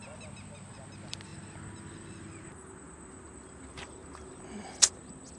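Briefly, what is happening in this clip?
Outdoor pond-side ambience: a steady high insect drone with birds chirping on and off.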